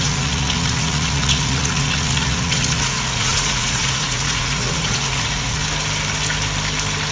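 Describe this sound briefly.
Fish pieces shallow-frying in oil in a steel pot: a steady sizzle with light crackling.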